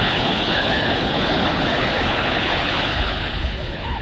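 Small surf waves breaking and washing up a sandy beach: a steady rushing wash that eases slightly near the end.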